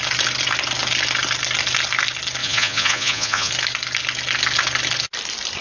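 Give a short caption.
Stream of water pouring from a hose and splashing, a steady crackling hiss.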